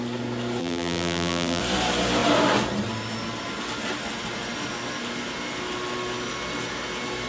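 Breville centrifugal juicer running, grinding produce as it is pushed down the feed chute. It is loudest about two seconds in, then runs on steadily.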